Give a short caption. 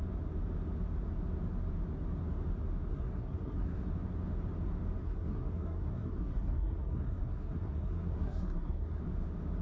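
Car driving along a road, heard from inside the cabin: a steady low rumble of engine and tyre noise.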